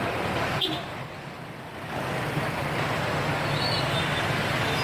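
Motorbikes and cars passing along a busy road, a steady rush of engine and tyre noise, with one sharp click just under a second in.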